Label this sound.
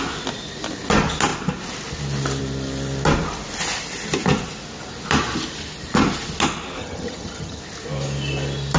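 hand pump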